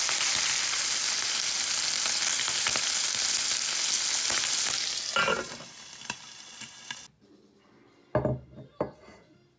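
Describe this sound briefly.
Bacon and an egg frying in a frying pan.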